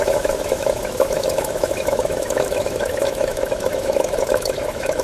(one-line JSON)
{"title": "Trehörningsjö, Bäck - Bubbling brook", "date": "2010-07-18 18:16:00", "description": "A small bubbling brook beside the small road bridge.The recording was taking place during the soundwalk on the World Listening Day, 18th july 2010 - Ljudvandring i Trehörningsjö.", "latitude": "63.69", "longitude": "18.86", "altitude": "160", "timezone": "Europe/Stockholm"}